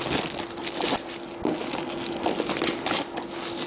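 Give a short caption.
Clear plastic wrapping being pulled off and handled: a continuous run of irregular crinkles and crackles, with some tearing.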